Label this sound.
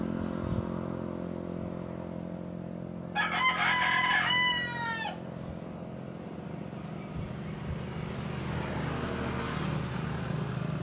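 rooster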